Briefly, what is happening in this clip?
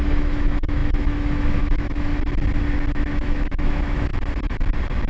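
Inside a JR East E231 series commuter train running between stations.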